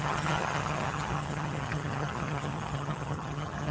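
Stingray 195LR's 4.3-litre MPI V6 sterndrive engine running as the boat slows, with water rushing along the hull and wind on the microphone. The rushing and wind ease off about a second in.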